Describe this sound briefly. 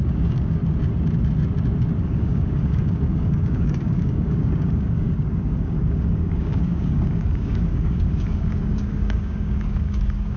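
Cabin noise of an Airbus A330-300 rolling along a wet runway after touchdown: a heavy, steady rumble of engines and wheels that slowly eases as the aircraft slows.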